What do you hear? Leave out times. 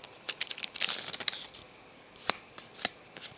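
Trading cards handled one at a time, slid off a stack and against one another in a busy run of papery swishes and small clicks. The sound comes in spells with quieter pauses between them.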